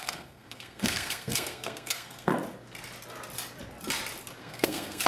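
Armoured combat bout: swords striking shields and plate armour in a run of sharp, irregular clattering blows, the sharpest about four and a half seconds in.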